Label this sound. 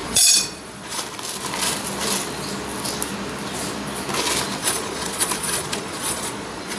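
spoon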